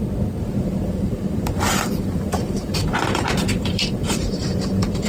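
Picture book's paper pages rustling faintly as they are turned, with a few light clicks and brushes of the paper, starting about one and a half seconds in after near silence.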